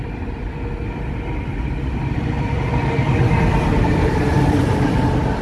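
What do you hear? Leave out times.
Diesel freight locomotive approaching and running past close by.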